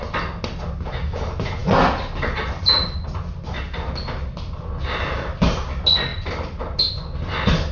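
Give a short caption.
Gloved punches thudding into a hanging heavy bag in irregular flurries of a few blows with short pauses between. Brief high squeaks sound between some of the punches.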